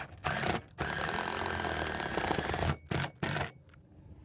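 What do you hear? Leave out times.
Cordless power driver driving a lag bolt through a satellite dish roof mount.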